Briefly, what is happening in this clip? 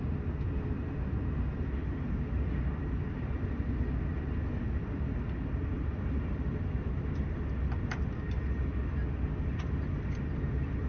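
Steady low rumble and rush of a TGV high-speed train running at speed, heard from inside the passenger cabin.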